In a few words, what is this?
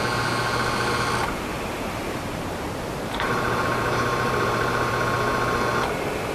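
sump pump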